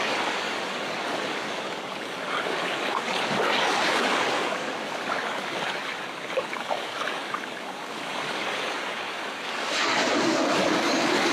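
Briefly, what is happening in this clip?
Ocean waves breaking on a beach and washing up the sand in repeated surges.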